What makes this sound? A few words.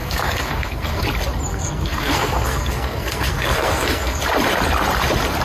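water splashing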